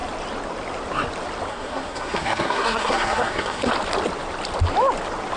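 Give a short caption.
Swift, shallow river current rushing steadily over stones, with scattered short splashes from two golden retrievers wading through the water.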